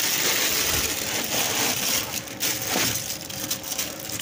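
Plastic wrapping and cardboard rustling and crinkling as an item is unpacked from its box, with one sharp knock about three seconds in.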